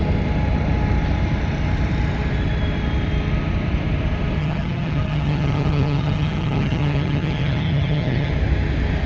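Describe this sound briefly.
Steady low rumble of idling vehicle engines, with a few faint steady hums above it and no sharp sounds.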